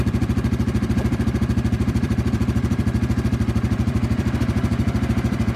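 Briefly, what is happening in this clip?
Can-Am Outlander XMR 850 ATV's V-twin engine idling steadily with a fast, even pulse.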